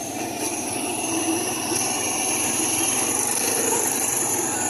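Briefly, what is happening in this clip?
Motorcycle riding noise in traffic: engine and road noise with steady high-pitched whines that drift slowly in pitch.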